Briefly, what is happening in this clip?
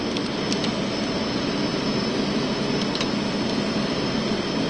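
Small clicks and snaps of plastic action-figure parts being moved, as a Combiner Wars Streetwise transforming toy is changed from car to robot mode.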